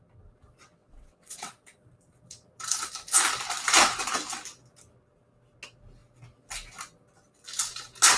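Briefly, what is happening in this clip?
Foil trading-card pack wrappers being torn open and crinkled by hand.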